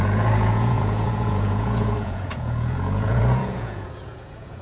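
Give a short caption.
Engine of a 4x4 off-road vehicle working under load, its revs rising and falling unevenly.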